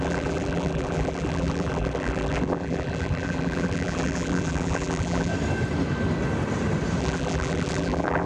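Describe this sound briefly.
Freight train cars rolling past at speed: steel wheels clacking over the rail joints over a steady heavy rumble, with a thin, steady high ring running through much of it.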